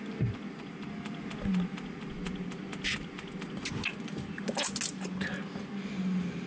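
Small clicks, taps and scrapes of hands working the return fuel line fittings onto the injectors of a Volvo Penta D2-55 diesel, a few sharper snaps about three to five seconds in, over a steady low hum.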